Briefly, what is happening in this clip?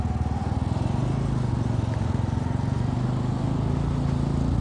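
Motorcycle engines running as the bikes ride off along the road.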